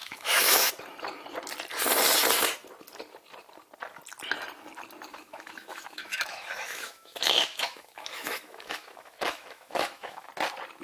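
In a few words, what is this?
eating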